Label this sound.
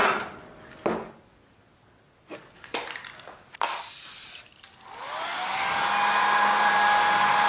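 power tool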